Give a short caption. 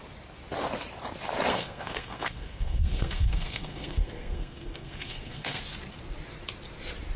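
Leaves and twigs of an apple tree rustling in several short, irregular bursts as apples are handled and picked by hand.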